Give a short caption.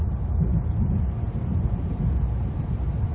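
Steady low rumble of an ITX-Saemaeul electric train running at speed along the track, heard from inside the passenger cabin.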